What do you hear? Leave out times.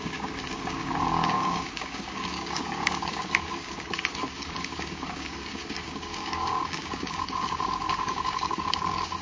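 Underwater ambience over a rocky seabed: scattered clicks and crackles with a low steady hum beneath.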